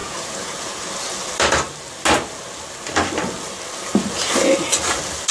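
Ground meat sizzling in a covered pot as the lid is lifted off and a spoon stirs it, with a few sharp clacks of lid and spoon against the pot. The sizzling is the sign that the meat's liquid has cooked off.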